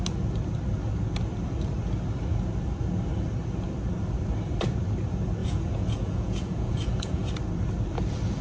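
Small clicks and taps of a thin hand tool working a connector and parts inside an opened laptop, with one sharp, louder click about four and a half seconds in and a run of light ticks after it, over a steady low hum.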